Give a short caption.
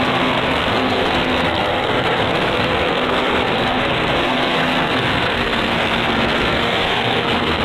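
Electric RC airplane's motor and propeller heard from a camera on the fuselage, buried under heavy wind rush on the microphone: a loud, steady rush with a faint motor hum that shifts in pitch as the throttle changes.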